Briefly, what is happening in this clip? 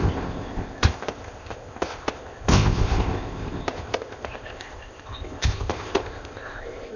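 Aerial firework shells bursting overhead.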